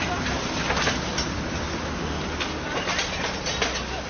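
A house fire burning: a steady low rumble and hiss with scattered sharp cracks and snaps, several of them close together in the second half.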